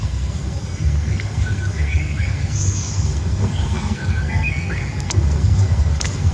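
Outdoor background noise: a steady low rumble with a few short, high chirps about two seconds in and again near five seconds, from a small animal.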